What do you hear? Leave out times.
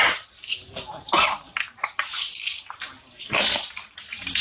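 Short, irregular rustling and scratching as a mother monkey moves her hands and body in leaves and grass.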